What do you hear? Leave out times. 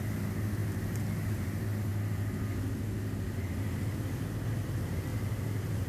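Engines of a Paul Mann 67 sportfishing yacht running steadily at speed, with a deep, even drone. Rushing water from the wake and wind noise sit under it.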